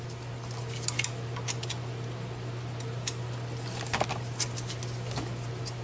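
Light metal clicks and clinks as a steel spring clip is worked and popped into place on a brake caliper with a hand tool, over a steady low hum.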